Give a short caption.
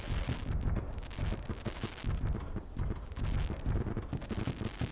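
Fireworks going off in a dense, continuous barrage of booming bursts and crackle, with now and then a faint whistle.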